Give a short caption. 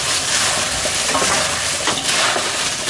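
Plastic-gloved hands tossing and mixing strips of watermelon rind in a large stainless steel bowl.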